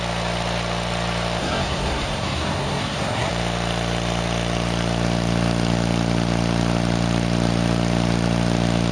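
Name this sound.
tractor engine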